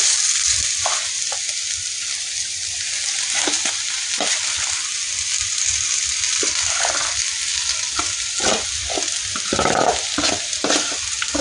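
Onions, dal and curry leaves sizzling in a metal kadai while thick rice batter is spooned in. A metal spoon scrapes and clicks against the vessel and pan now and then, most often around nine and a half seconds in.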